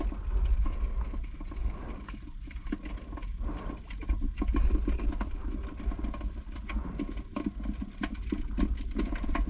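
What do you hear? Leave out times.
Scattered clicks and light knocks of a sabiki line being hauled in and small hasa-hasa being unhooked and dropped into a plastic bucket in a small boat, over a steady low rumble.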